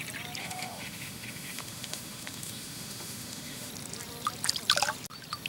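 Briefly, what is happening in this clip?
Water sloshing and lapping close around an angler floating in an inner tube.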